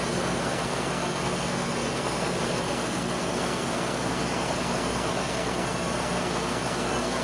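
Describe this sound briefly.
Loud, steady drone of running machinery in a ship's engine room, with an unchanging low hum under it.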